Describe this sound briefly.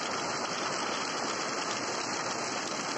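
Heavy rain mixed with small hailstones pelting a concrete yard: a dense, steady patter.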